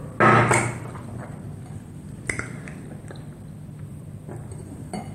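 A person sipping: a short slurp-and-swallow about half a second in, a fainter one at about two and a half seconds, and faint small mouth clicks near the end.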